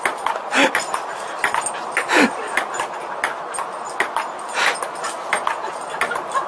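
Table tennis ball clicking sharply off the table and paddles in a quick, uneven rally, while a dog beside the table whines excitedly, loudest about a second in and again about two and a half seconds in.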